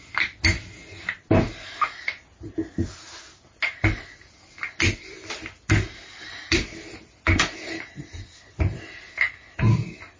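Wooden rolling pin rolling out pie dough on a floured silicone mat, with short clicks and knocks about once a second as it is pushed back and forth.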